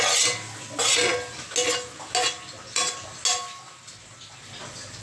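A metal spatula scraping a frying pan and knocking against the pans: two scrapes, then four sharp knocks that ring, over about three and a half seconds, with a faint sizzle under them.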